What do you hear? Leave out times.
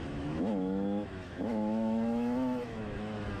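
Dirt bike engine revving up and dropping back again and again.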